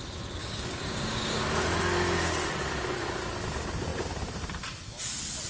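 A machine running with a steady, loud rushing noise. A low hum strengthens about one and a half seconds in, then eases, and the sound cuts off abruptly at the end.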